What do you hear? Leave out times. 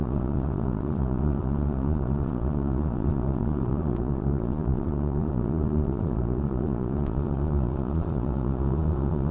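Steady low rumble of engines and rushing air heard inside the cabin of a KC-30A (Airbus A330 MRTT) tanker in flight.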